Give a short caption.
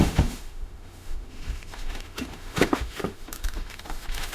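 Gloved hands opening a cardboard Bowman Jumbo hobby box and handling its foil card packs: irregular crinkling and crackling of foil wrappers and cardboard.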